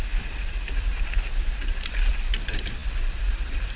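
Wind buffeting the microphone with a steady low rumble, over light water noise. A few short splashes and knocks come about two to three seconds in as a hooked largemouth bass is grabbed from the water beside the kayak.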